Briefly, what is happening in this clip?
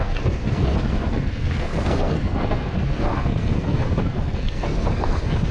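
Wind buffeting the microphone as a mountain bike rides fast over a dirt road, with steady tyre rumble and many short rattling knocks from bumps in the surface.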